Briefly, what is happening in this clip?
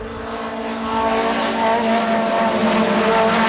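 Race car engine heard from inside the cockpit, running hard at high, fairly steady revs.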